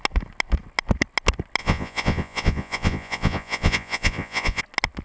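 Rapid, irregular knocking and clicking, about six or seven a second, from a camera harnessed to a dog's back as it is jolted with each of the moving dog's strides. It starts abruptly.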